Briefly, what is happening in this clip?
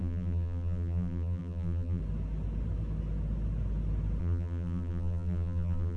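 Komatsu 210 excavator's diesel engine idling, heard from inside the operator's cab as a steady low hum with no change in speed.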